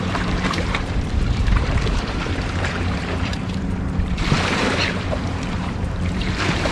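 Steady low drone of a motorboat engine out on the water, with wind buffeting the microphone.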